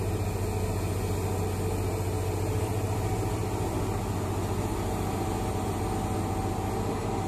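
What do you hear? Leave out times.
Komatsu PC800SE mining excavator's diesel engine running steadily under load with its hydraulics, as the machine digs into broken rock and coal.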